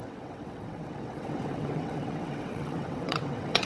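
Small plastic clicks near the end as the snap-fit casing of a wireless doorbell unit is pried open by hand, over a steady room hum.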